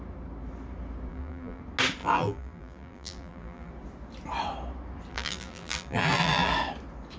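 A small glass set down on a wooden table with one sharp knock about one and a half seconds in, then a few light clicks of tableware, and a breathy exhale lasting under a second near the end.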